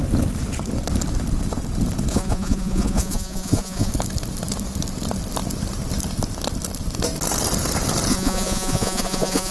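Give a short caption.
Beaten egg with chopped onion frying in hot oil in a metal frying pan, a steady sizzle full of small pops and crackles. Wind rumbles on the microphone underneath.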